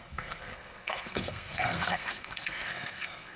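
A pet dog moving about close to the microphone, with a few short scratchy and clicking noises of movement and handling, mostly in the middle of the stretch.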